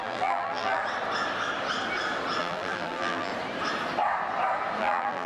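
Dog barking in a run of short, repeated barks, pausing briefly about four seconds in.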